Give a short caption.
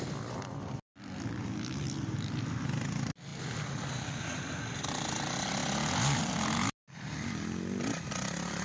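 Motocross sidecar outfits' 700cc two-stroke Zabel engines revving hard and rising and falling in pitch as they race past.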